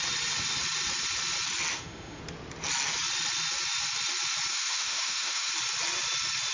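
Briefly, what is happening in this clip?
Bosch BSH180 18-volt cordless band saw cutting through 40 mm square hollow steel tube with a 2 mm wall.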